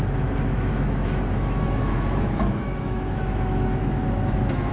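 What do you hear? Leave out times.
Skid steer's engine running steadily under load as the machine is driven and its bucket worked, heard from inside the operator's cage.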